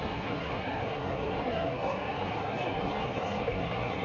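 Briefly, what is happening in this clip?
Interior of a Nanchang Metro Line 2 subway car running through a tunnel: a steady, loud rumble of wheels on rail and running gear, heard from inside the car.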